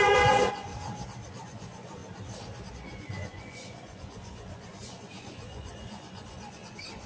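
Blue colored pencil shading on paper, a faint steady scratching. At the very start a brief pitched sound, like a voice or an animal call, lasts under a second and is the loudest thing heard.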